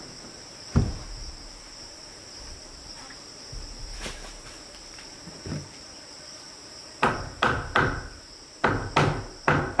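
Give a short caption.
Hammering: a few scattered knocks.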